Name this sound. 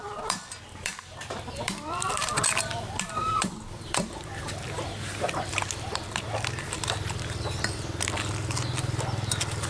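cleaver chopping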